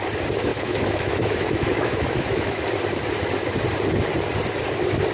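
Fingers mixing rice and curry on a steel plate: soft, wet squishing and small scattered clicks over a steady background hum.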